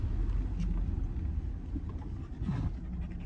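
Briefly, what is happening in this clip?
A dog panting inside a moving car, over the steady low rumble of the engine and road.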